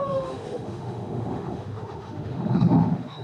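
Alexandrine parakeet giving a short whining call at the start, about a second long, that rises briefly and then slides down in pitch. About two and a half seconds in comes a louder, low, muffled bump or rustle.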